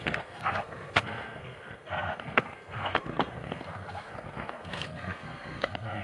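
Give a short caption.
Two brown bears fighting: a rough, noisy scuffle broken by many sharp clicks and knocks, with the tail of a loud roar cutting off just as it begins.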